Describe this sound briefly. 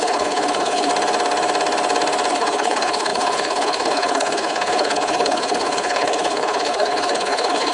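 8mm film projector running steadily: a constant mechanical hum with a steady whine, unchanging throughout.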